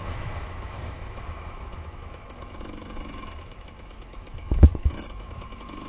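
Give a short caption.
Enduro dirt bike engine running under way, its pitch rising and falling with the throttle.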